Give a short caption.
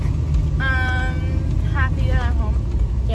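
Steady low wind and road rumble of a convertible driving with its top down.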